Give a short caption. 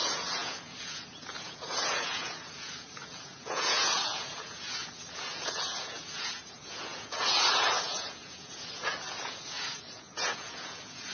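Hands scooping and letting fall handfuls of damp crumbled clay.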